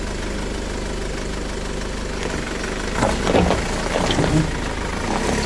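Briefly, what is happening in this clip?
SsangYong Rexton Sports Khan's 2.2-litre diesel engine running at low revs as the pickup crawls over a rough crushed-stone off-road track.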